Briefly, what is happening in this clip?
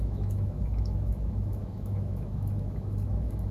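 A maltipoo puppy eating from a bowl: scattered small crunches and chewing clicks, over a steady low hum.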